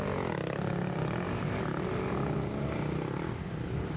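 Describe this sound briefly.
Off-road motorcycle engines revving up and down, their pitch rising and falling as trail bikes work over a rough dirt track.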